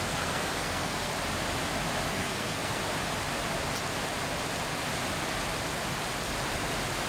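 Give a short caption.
Heavy rain pouring steadily onto a road and pavement in a windy, typhoon-like storm: an even, unbroken hiss.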